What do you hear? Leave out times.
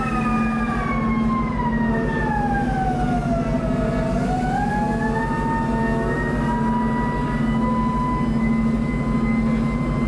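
Hydraulic deck machinery whining as the stern A-frame swings out and the EZ net is lowered.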